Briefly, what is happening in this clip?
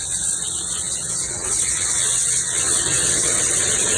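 Pressure washer jetting water onto stone paving: a steady high hiss of the spray hitting the stone, over a steady low hum from the machine.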